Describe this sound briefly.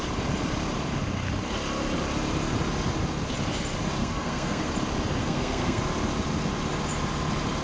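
Motorcycle being ridden along a dirt and gravel forest track: steady engine running and road noise from the tyres over the rough surface.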